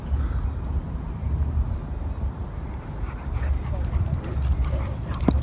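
Two dogs playing on grass, with faint dog noises and scuffling, over a low rumble of wind on the phone microphone; clicks and rustles pick up about halfway through.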